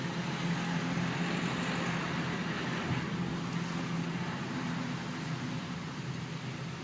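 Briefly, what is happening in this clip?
Car driving slowly, heard from inside the cabin: a steady engine hum with tyre and road noise.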